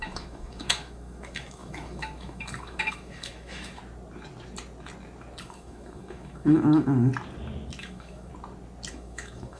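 A person chewing a sauce-soaked boiled potato close to the microphone: faint wet chewing with many small mouth clicks. About seven seconds in there is a short, louder hummed "mm".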